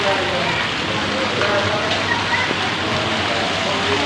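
Steady, even hiss of rain falling on the ground, with voices faint over it.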